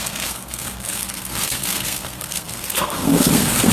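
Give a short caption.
Rustling and crinkling handling noise as the phone is moved and repositioned.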